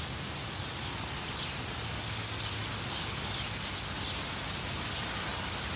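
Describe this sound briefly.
Wind blowing through meadow grass, a steady rustling haze with a low rumble, with a few faint short bird chirps now and then.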